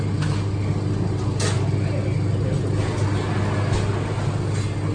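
Sheet of phyllo dough being flung and stretched in the air, giving a few soft slaps over a steady low machine hum, with background voices.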